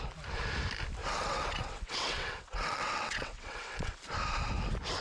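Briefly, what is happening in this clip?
A hiker's heavy, rapid breathing close to the microphone, about eight hard breaths in a row, from the exertion of a long steep climb. Wind rumbles on the microphone underneath.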